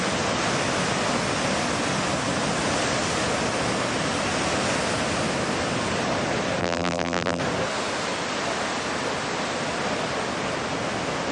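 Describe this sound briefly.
Ocean surf: waves breaking and washing up a beach, a steady rushing noise.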